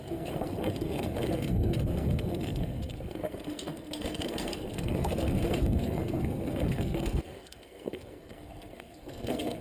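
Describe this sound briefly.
Mountain bike being ridden over a dirt and leaf-litter trail.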